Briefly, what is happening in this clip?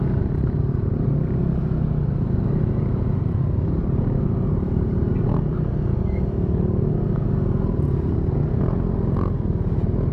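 A motor vehicle's engine running steadily with a loud low rumble, heard on board, with a few sharp clattering knocks early on.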